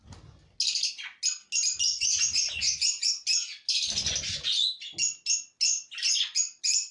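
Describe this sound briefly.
A flock of budgerigars chirping in fast, dense runs that stop and start.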